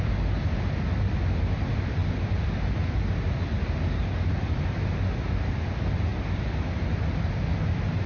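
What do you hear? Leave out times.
River water flowing with a steady, even rushing.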